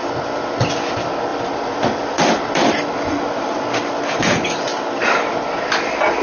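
Several sharp knocks and clatters of things being handled on a bathroom sink counter, the loudest two about two and two and a half seconds in and another a little later, with smaller taps between.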